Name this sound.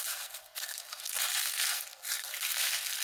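garlic peeling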